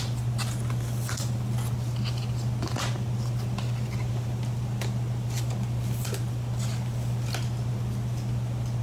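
Basketball trading cards being handled on a table: faint scattered clicks and light slides of card stock, with one sharper click about two and a half seconds in, over a steady low hum.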